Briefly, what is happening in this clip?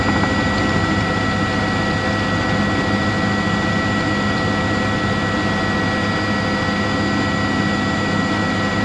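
Steady engine and rotor noise of a helicopter heard from aboard, a constant drone with a high whine over it.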